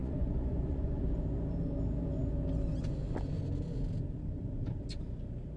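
Steady low rumble of road traffic heard from inside a van's cab, with a sharp click about three seconds in as the phone is handled.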